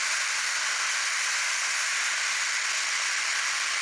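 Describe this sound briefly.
A giant string of about 10.8 million firecrackers going off, the bangs so dense that they merge into one continuous crackle.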